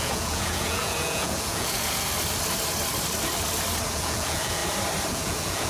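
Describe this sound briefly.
Boat engine running steadily at low speed, a constant low hum under wind and water noise, with faint short whining notes coming and going.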